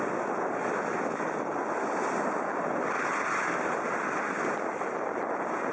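Steady rushing wind noise on the microphone, mixed with skis sliding over packed snow, swelling briefly a little past the middle.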